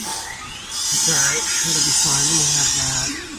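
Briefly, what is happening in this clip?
Voices talking.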